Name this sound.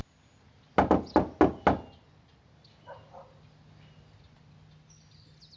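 door knock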